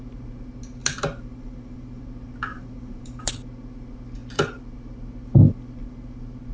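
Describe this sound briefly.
About six sharp, scattered clicks over a faint, steady low hum.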